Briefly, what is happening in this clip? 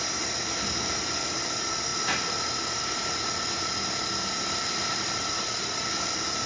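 Electric potter's wheel running at a steady speed with a constant whine, while a trimming tool scrapes the clay foot of the turning pot. A few light knocks come through.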